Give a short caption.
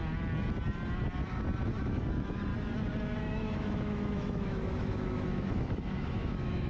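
IAME KA100 kart engine, a 100cc two-stroke, heard from on board at racing speed. The revs climb along the straights and drop for the corners, over and over.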